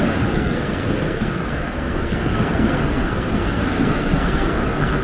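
Sea waves breaking and washing up the shore as a steady rush, with wind rumbling on the microphone.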